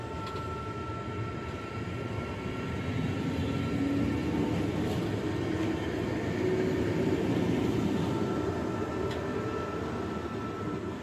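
NS Sprinter (SGM) electric multiple unit running past along the platform. The wheel and rail rumble builds to its loudest about seven seconds in and then fades. A faint steady high whine comes and goes.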